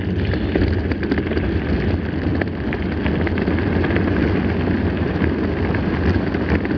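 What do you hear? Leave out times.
Mountain bike rolling on a gravel dirt road, heard from a handlebar-mounted camera: a steady low rumble of tyres on loose gravel mixed with wind buffeting the microphone.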